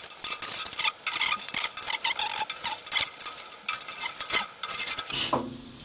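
Telescopic fishing pole (canne au coup) being extended, its sections sliding out with rapid scraping, squeaks and clicks, which stop about five and a half seconds in.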